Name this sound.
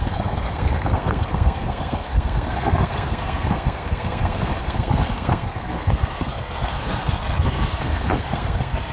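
train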